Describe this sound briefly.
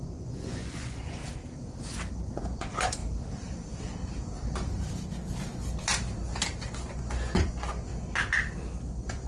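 Scattered light clicks and knocks of parts being handled as a red plastic funnel is fitted into the scooter's oil filler neck.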